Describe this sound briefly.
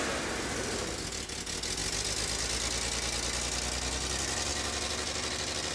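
A 1967 Corvair's rebuilt 140 hp air-cooled flat-six, freshly started, runs at a steady idle.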